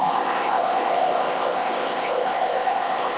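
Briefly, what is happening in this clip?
Large industrial horizontal bandsaw cutting through a steel RSJ beam under coolant: a steady, even machine noise with a few held tones.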